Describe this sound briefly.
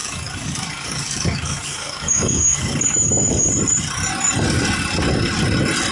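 Self-loading concrete mixer truck's diesel engine running while its loader arm lifts and lowers the bucket.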